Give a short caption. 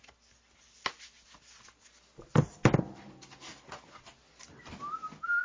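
Knocks and rustling as a man gets up out of a leather office chair at a desk.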